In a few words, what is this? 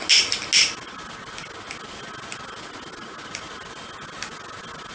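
lighter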